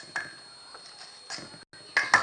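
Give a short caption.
A knife slicing kernels off a fresh corn cob into a stainless steel bowl: irregular scrapes and clicks.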